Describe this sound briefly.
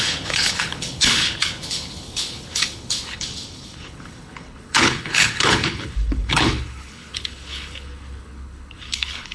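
Plastic and metal toy guns clacking and knocking as they are handled and set back into a plastic storage box.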